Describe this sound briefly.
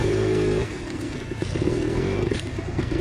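ATV engine running under changing throttle, revving up and down several times.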